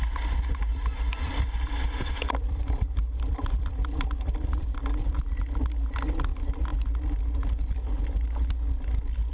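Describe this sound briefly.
Wind rushing over a helmet camera's microphone and the rough rolling rumble of a cyclocross bike riding over grass and dirt, with frequent short rattles and knocks from the bike over bumpy ground.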